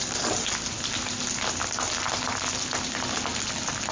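Hot oil in a metal wok sizzling and crackling with frequent small pops as chunks of eggplant are dropped in to fry.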